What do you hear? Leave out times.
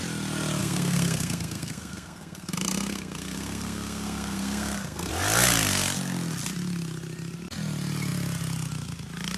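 Small pit bike engine revving up and down as the bike rides around a dirt track, the pitch rising and falling repeatedly and loudest in several close passes.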